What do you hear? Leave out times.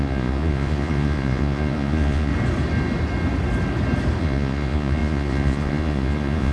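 Tank cars of a freight oil train rolling past at steady speed: a continuous rumble of steel wheels on rail, with faint steady high tones over it.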